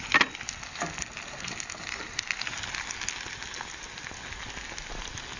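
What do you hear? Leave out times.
Eggs sizzling and crackling in a steel frying pan, a dense patter of tiny pops.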